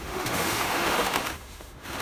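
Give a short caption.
Aluminium canoe hull scraping over the pebbly shallow lake bottom as it is pushed off the shore, in about five long scrapes with short breaks between pushes.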